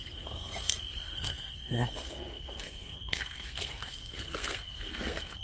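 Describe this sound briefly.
Night insects trilling steadily on one high, unbroken note, with a few short clicks and scuffs scattered through.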